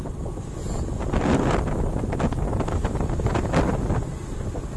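Wind buffeting the microphone of a camera moving along a road: a steady low rumble that swells into louder gusts from about one to four seconds in.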